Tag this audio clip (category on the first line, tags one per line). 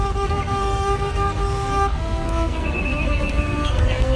Soundscapes > Nature
Kanchanaburi
insects
crickets
ambient
nature
soundscape
Thailand
sao
peaceful
natural